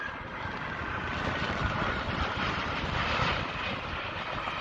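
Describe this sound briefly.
Twin-engine jet airliner passing low overhead on landing approach with its gear down.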